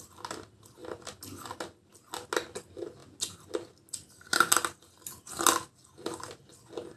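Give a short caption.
Crunching and chewing of baked clay: pieces of a terracotta cup bitten off and ground between the teeth close to the microphone, in irregular sharp crunches with brief pauses between bites.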